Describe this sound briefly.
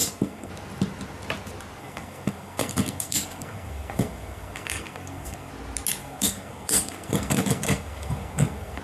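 Small plastic Lego bricks clicking as they are pressed together and handled on a wooden tabletop.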